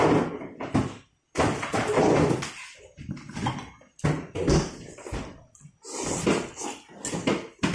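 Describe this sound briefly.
A person eating rice-noodle fish soup: repeated slurps and chewing in short bursts with brief silences between, and a few knocks of the spoon and chopsticks against the ceramic bowls.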